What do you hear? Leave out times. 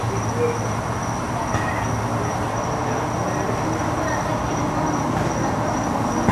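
A steady, high, finely pulsing insect trill over a steady low hum.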